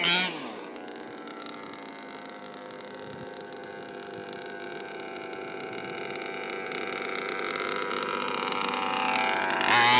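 Two-stroke petrol engine of a large-scale RC car revving hard at the start, then running at a steady pitch as the car moves off, slowly growing louder toward the end.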